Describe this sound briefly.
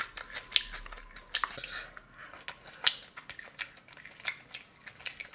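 Close-up chewing and crunching of fried snacks eaten by hand, with many sharp, irregular crunches and wet mouth sounds.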